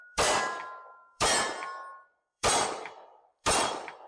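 Four 9 mm pistol shots from a Ruger Security-9 Compact, about a second apart, with steel targets ringing after the hits. The last shot is the magazine's final round, after which the slide locks back.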